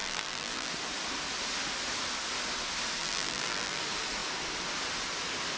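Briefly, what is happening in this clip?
Steady loud rush of water, a waterfall or fast stream. A brief bump comes late on.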